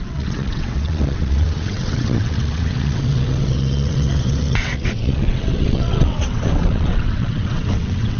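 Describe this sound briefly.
Skid steer engine running steadily under load as the bucket pushes through mud and water, with muddy water sloshing and rushing around the bucket. There are occasional knocks and rattles.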